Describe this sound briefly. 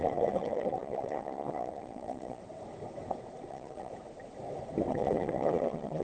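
Muffled underwater water noise.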